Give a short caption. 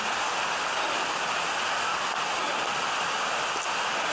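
Steady rushing of a mountain stream flowing over gravel.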